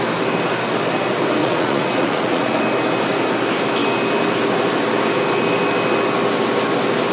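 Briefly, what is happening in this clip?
Steady rush of water flowing through the plumbing of a recirculating fish-rearing tank system and pouring into the tanks, with a faint steady hum from its pumps.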